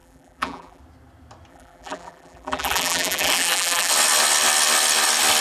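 Brushed Milwaukee M12 cordless 3/8-inch ratchet backing out a bumper bolt. A couple of light clicks come first; then, about three seconds in, the ratchet's motor starts and runs loud and steady.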